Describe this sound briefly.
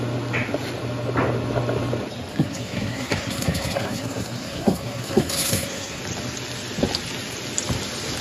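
Kitchen cooking sounds.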